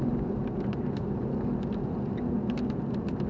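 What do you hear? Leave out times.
Steady engine and road noise of a car being driven.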